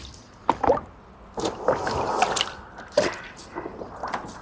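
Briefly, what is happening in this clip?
Water splashing and dripping as a gloved hand moves quartz crystal plates around in a drum of water, with frequent short knocks and splashes.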